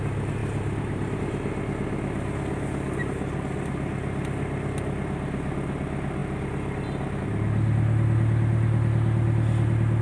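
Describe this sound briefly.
Steady low engine hum heard from inside a car cabin.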